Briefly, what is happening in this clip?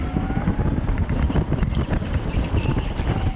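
Electric go-kart driven hard on a bumpy concrete track: a continuous rumble of the kart and its tyres over the rough surface, with short tyre squeals through the corners, several times over.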